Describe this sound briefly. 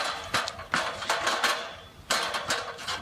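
Metal ladder clattering and rapid irregular clicking as it is set against a station sign and climbed.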